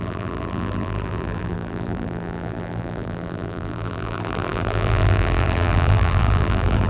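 Bus engine running close by, a steady low rumble that grows much louder about four and a half seconds in and holds there.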